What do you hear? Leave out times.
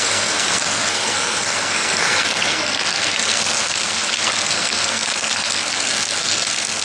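Whole fish frying in hot oil in a pan, sizzling with many fine crackles.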